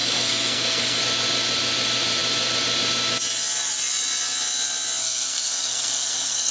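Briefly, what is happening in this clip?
General 350 cabinet table saw running and ripping a hardwood mallet-head blank to cut it toward an octagon. It is a steady motor and blade whine with the hiss of the cut.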